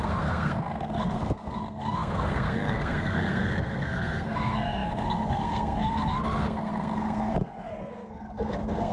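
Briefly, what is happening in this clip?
Onboard sound of a 1:8 scale electric R/C buggy racing on dirt: its Hobbywing 3600kv brushless motor whines up and down in pitch as the throttle is worked, over the rattle and rumble of the tyres and chassis on the rough track.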